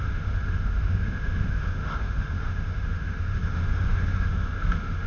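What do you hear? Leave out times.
Can-Am 1000 XT ATV's V-twin engine running at low speed, a steady low rumble, as the quad crawls down a rutted mud trail.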